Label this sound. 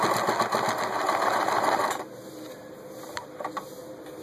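sewing machine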